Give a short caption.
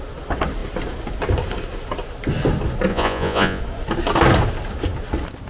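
Knocks and scrapes of a cooling fan and fan clutch being handled and worked up into place in a pickup's engine bay.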